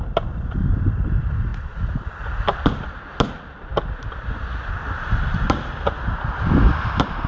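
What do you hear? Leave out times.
Distant aerial firework shells bursting.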